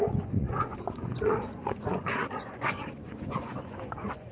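Dogs at play: a few short yips and barks over irregular rustling and panting.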